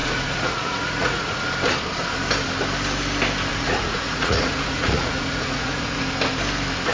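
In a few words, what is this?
car engine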